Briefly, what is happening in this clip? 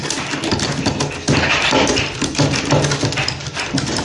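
Wooden beads of a toy abacus clicking and clacking irregularly as a raccoon paws and pushes them along the rods, with a few louder knocks.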